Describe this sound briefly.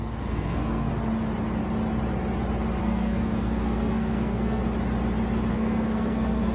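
Caterpillar 302 mini excavator's small diesel engine running steadily while it digs.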